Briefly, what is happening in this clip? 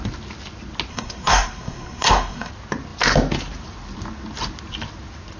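Clear slime pressed and poked with the fingers, making about six sharp pops at uneven intervals, the sound of air pockets popping in the slime.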